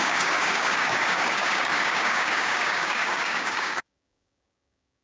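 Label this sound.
applause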